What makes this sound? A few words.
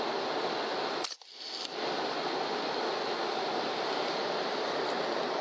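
rifle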